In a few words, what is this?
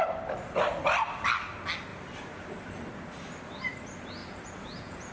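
chimpanzee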